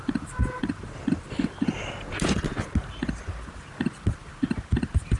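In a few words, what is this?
computer mouse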